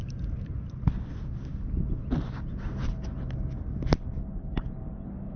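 Small splashes, drips and trickles of shallow water around a hand releasing a fish at the surface, with a few sharp ticks, the loudest a little past three and a half seconds in, over a steady low rumble of wind on the microphone.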